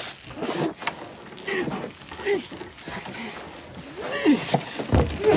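A man groaning and gasping in pain, in short broken sounds that grow louder near the end.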